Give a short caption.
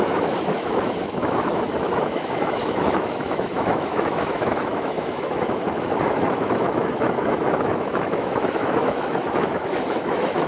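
Kertanegara passenger train running along the track, a steady, continuous noise of wheels on the rails.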